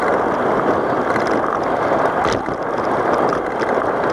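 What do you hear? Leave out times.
Wind rushing over the microphone and the rolling noise of a bicycle ridden along a cracked asphalt path, with scattered knocks and clicks as it rides over the cracks.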